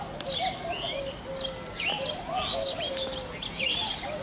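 Several birds chirping and calling: quick high chirps over a lower short call repeated about twice a second, with a few sharp clicks.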